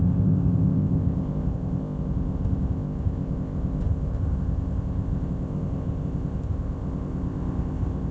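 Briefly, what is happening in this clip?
A Volvo 262C accelerating hard, heard from inside the cabin.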